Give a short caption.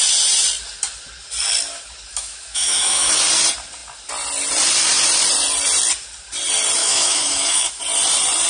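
Chisel cutting a wooden mallet handle spinning on a wood lathe: a loud rasping hiss of wood being shaved, in repeated passes with short breaks.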